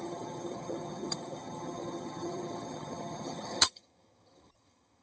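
A single shot from an FX Impact Mk1 .177 PCP air rifle about three and a half seconds in: one sharp crack. Before it there is a steady hum, which cuts off suddenly right after the shot.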